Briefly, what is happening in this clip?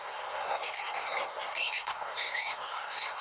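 A knife scraping the scales off a fish on a concrete slab: quick, scratchy strokes in irregular runs, with short pauses between them.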